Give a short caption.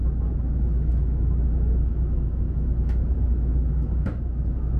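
Daegu Monorail Line 3 train running: a loud, steady, deep rumble.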